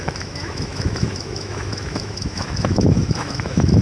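Insects chirring in a high, steady pulse, about five pulses a second. Under it, footsteps on a stony dirt path and indistinct voices grow louder about three seconds in.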